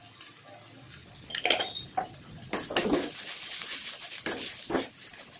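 A steel spoon stirring cluster beans in a metal kadai, scraping against the pan in short strokes from about two seconds in. A frying hiss rises about three seconds in as the beans are stirred over the flame.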